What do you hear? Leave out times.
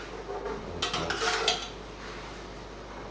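Metal spoon clinking and scraping against a small copper pan and porcelain plates as sautéed grapes are spooned out, a handful of separate clinks spread through, some with a short ring.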